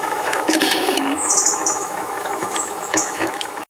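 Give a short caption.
Female great spotted woodpecker pecking at a weathered log: scattered sharp taps of its bill on the wood, in little clusters, over a steady low background hum.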